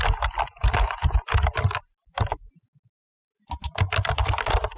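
Fast typing on a computer keyboard, a quick run of keystroke clicks that stops for over a second around the middle, then starts again.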